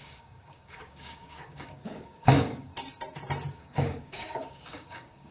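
A metal knife clinking and knocking against the metal cake tin and the pressure cooker pot as the steamed cake is checked and handled inside it: a string of sharp clinks, the loudest about two and a half seconds in.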